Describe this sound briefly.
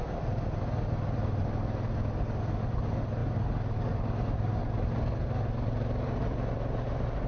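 Yamaha MT-07's parallel-twin engine running under way, its note stepping up and down a few times with the throttle, under steady wind and road noise on the microphone.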